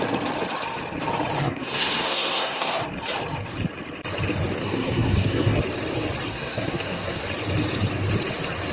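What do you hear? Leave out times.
Wood lathe running while a hand-held turning chisel scrapes and cuts the outside of a spinning wooden vase, giving an uneven scraping noise over the motor.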